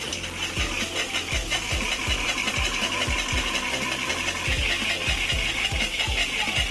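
Tap water pouring onto a small homemade water wheel with plastic spoon paddles and splashing into a plastic tub as the wheel spins, a steady rushing hiss with irregular low knocks a couple of times a second.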